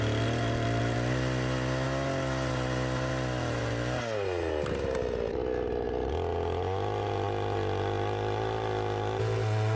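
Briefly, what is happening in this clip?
Chainsaw running as it cuts branches from a fruit tree, its engine pitch rising and falling as it revs and works through the wood.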